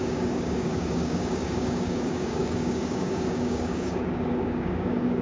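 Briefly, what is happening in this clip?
Gravity-feed paint spray gun hissing with compressed air as a car panel is sprayed, over the steady hum of the spray booth's fans.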